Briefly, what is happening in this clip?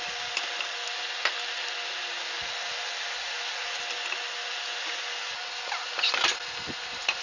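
Scattered metal clicks, taps and clanks from the parts of a Reed 208 bench vise as they are handled and fitted.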